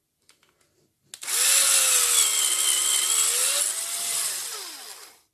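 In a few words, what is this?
electric drill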